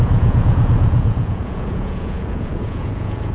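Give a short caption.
Motorcycle on the move with heavy wind noise on the microphone.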